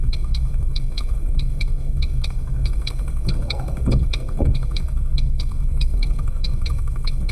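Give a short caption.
Coal hopper cars of a freight train rolling past, heard from inside a car: a steady low rumble with a fast, even ticking throughout and a few brief louder swells.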